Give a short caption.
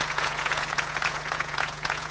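Audience applauding.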